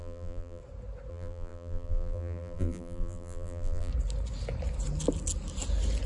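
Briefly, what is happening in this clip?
Rustling and many small clicks from handling close to a guinea pig's cage, over a steady low rumble.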